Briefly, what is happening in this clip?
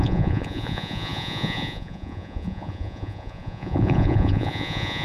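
Underwater scuba breathing through a regulator.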